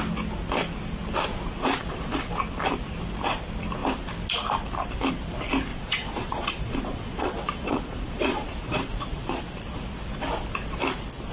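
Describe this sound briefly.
Close-miked chewing and biting of food, with many irregular sharp wet mouth clicks and small crunches.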